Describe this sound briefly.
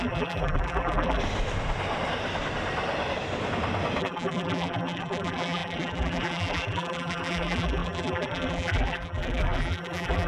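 Double-stack intermodal well cars of a freight train rolling past at about 49 mph: steel wheels running on rail in a loud, steady noise.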